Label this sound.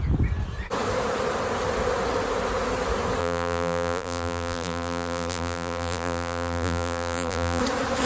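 honeybees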